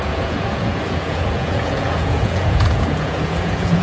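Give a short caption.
Inside a Solaris Urbino 15 III city bus on the move: a steady low engine and road rumble, with a faint whine that rises and falls as the bus changes speed.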